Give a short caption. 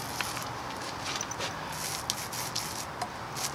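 Small paint roller working wet bitumen blacking onto a steel narrowboat hull: a faint, sticky crackle of many small irregular clicks and squishes as the roller passes back and forth.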